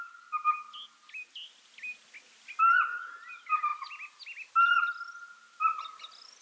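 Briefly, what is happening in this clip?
Eurasian pygmy owl singing.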